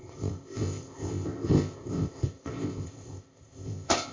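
Semi-wholemeal bread dough being kneaded by hand on a wooden worktop: soft, regular thuds and squishes, about two a second, with one sharp knock near the end.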